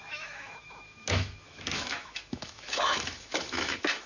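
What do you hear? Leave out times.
A single thud.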